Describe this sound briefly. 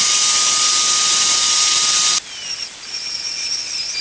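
Angle grinder with a thin cut-off disc cutting through steel plate, in several loud stretches. Its motor whine dips and wavers as the disc bites.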